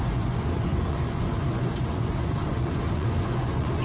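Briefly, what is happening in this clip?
Steady high-pitched chorus of insects trilling.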